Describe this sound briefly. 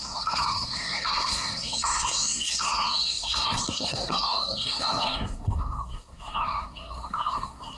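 An animal calling over and over.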